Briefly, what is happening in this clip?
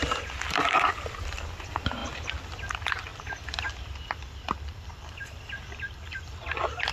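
Crackling and rustling of dry leaves and twigs with scattered knocks, as someone moves over leaf litter and undergrowth.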